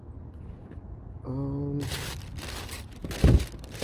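Sneakers and their shoebox being handled: rustling, with two dull thumps near the end. A short hummed voice sounds about one and a half seconds in.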